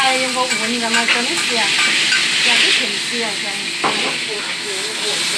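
Vegetables sizzling in a hot wok as they are stir-fried, a steady frying hiss with a couple of sharp clicks of the metal spatula against the wok.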